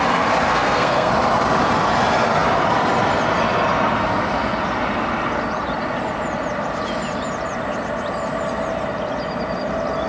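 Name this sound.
road traffic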